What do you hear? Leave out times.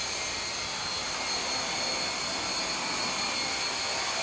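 Art-Tech Falcon 3D electric RC helicopter flying: a steady, high-pitched motor and gear whine with the rush of the rotor blades.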